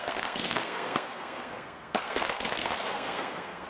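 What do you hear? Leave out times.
Fireworks cake (compound battery) firing its shots.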